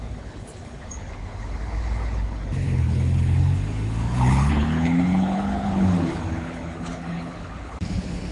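Ferrari California's V8 accelerating past at close range, its engine note rising in pitch for about three seconds and then holding steady.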